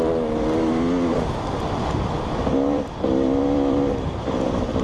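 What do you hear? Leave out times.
Dirt bike engine revving up and down as the rider works the throttle and changes gear at speed on trail.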